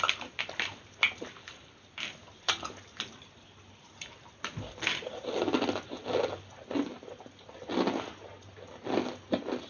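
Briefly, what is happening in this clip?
Crunching and chewing of bhujia, the crisp fried gram-flour noodle snack, as a run of irregular crackly bites.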